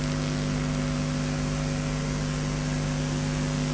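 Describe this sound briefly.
Steady electrical mains hum with a constant background hiss, no speech.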